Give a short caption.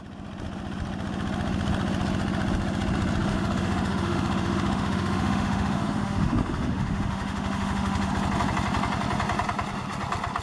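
Yanmar two-wheel hand tractor's single-cylinder diesel engine chugging steadily under load while plowing a flooded paddy.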